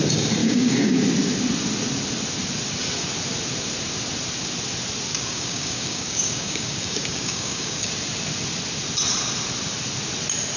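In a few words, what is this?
cruet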